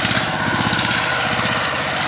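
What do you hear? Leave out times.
Single-cylinder diesel engine of a two-wheel power tiller running under heavy load as it drags a loaded trailer through deep mud.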